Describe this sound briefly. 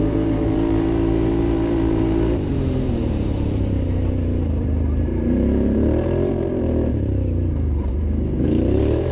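ATV engine, a 2014 Can-Am Outlander 800's V-twin, racing hard and loud, its revs climbing and dropping again and again as the throttle is opened and closed.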